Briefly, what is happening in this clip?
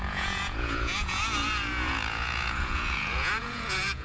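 2015 Honda CRF250R's single-cylinder four-stroke motocross engine at race pace, revving up and down in quick swells as the rider works the throttle through corners and jumps.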